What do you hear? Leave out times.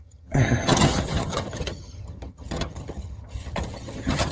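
Vapor-barrier sheeting crinkling and rustling irregularly as hands work it around a hole, with sharp crackles now and then.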